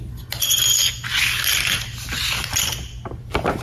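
A paper instruction sheet rustling and crackling as it is picked up and opened out by hand, followed by a few small clicks near the end.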